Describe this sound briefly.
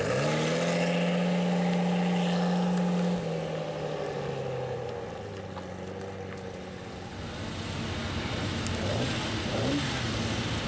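Sports car engines accelerating and driving past in a run of clips.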